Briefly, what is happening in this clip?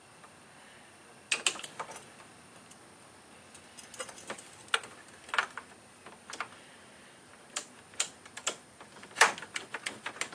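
Irregular sharp metallic clicks and taps of hand tools and a radiator hose spring clamp being worked down in a cramped engine bay, while a lower radiator hose is taken off.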